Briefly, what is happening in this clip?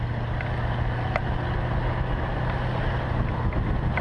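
Ford Gran Torino driving along the road.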